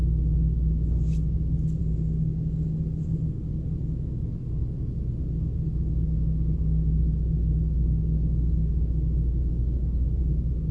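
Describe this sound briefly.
Steady low machinery hum.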